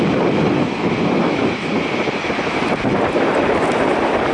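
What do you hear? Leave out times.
Bombardier CRJ-1000 regional jet's two rear-mounted General Electric CF34 turbofans on landing approach.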